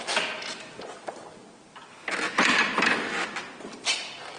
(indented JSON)
{
  "title": "Domplatz, Salzburg, Österreich - empty dome",
  "date": "2020-04-23 13:05:00",
  "description": "walk into the empty dome salzburg to ligth a candle",
  "latitude": "47.80",
  "longitude": "13.05",
  "altitude": "433",
  "timezone": "Europe/Vienna"
}